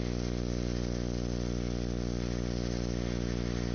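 Stick-welding arc from a 1/8 inch E6011 electrode crackling and hissing during an overhead root pass, under a loud steady electrical hum with a buzz of many harmonics.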